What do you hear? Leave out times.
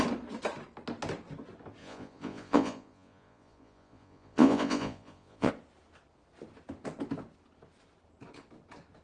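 Hollow green plastic parts of a Bosch Rotak 34-13 lawnmower's grass box being handled and pushed together, knocking and clattering irregularly, with a few louder knocks spread through.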